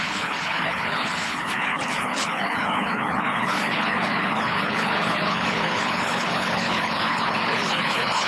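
Indistinct background voices over a steady wash of noise, with one sharp click just under two and a half seconds in.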